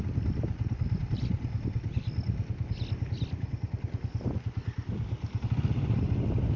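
Wind buffeting the microphone: a heavy low rumble that flutters rapidly and irregularly in loudness.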